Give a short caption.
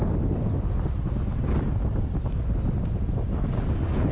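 Steady, loud wind rushing over the microphone of a handheld camera on a tandem paraglider in flight, a continuous low rumble of buffeting air.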